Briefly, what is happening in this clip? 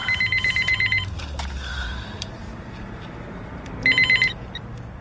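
Telephone ringing with a rapid trilling ring.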